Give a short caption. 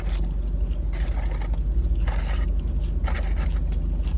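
Someone eating French fries: irregular chewing and crunching with scrapes and rustles of a paper fry carton, over a low steady hum.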